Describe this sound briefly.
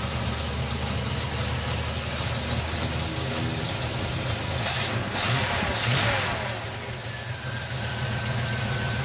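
Newly built 350 small-block Chevrolet V8 with four-bolt mains, still in break-in, running steadily at idle.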